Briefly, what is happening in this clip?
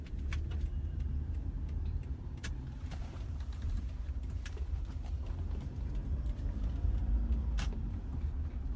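Low, steady rumble of a car moving slowly, heard from inside the cabin, with a few scattered faint clicks.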